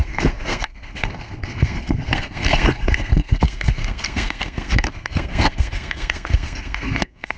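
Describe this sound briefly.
Wind rushing and buffeting over the microphone in paragliding flight, gusty and crackling with a deep rumble.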